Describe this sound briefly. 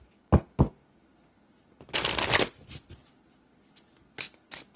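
A deck of oracle cards being shuffled and handled by hand.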